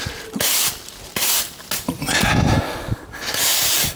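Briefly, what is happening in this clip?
Broom sweeping hedge clippings across a tarmac driveway.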